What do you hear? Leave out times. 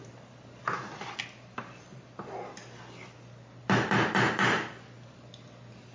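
Wooden spoon stirring in a metal pot of soup, mostly quiet with a few light clicks.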